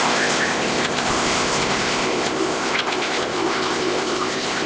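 Loud, steady running noise of a 1967 Volkswagen split-screen van driving along, its engine and road noise rushing in through the open window.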